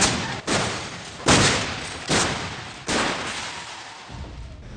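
Pickup trucks slamming into a rigid barrier in frontal crash tests: a series of about five sharp, loud crash bangs roughly three-quarters of a second apart, each dying away.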